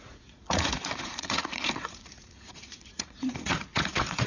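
Cardboard McDonald's chicken nugget box crinkling and rustling as fingers handle it and pick up a nugget. There is one sharp crackle about a second in, then a quick run of crackles near the end.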